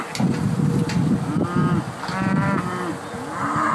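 Scottish Highland cattle mooing in several drawn-out calls.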